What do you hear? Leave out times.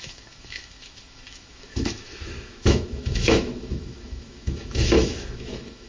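Onion skin being peeled by hand with faint crackling.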